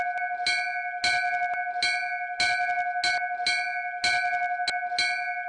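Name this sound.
temple bell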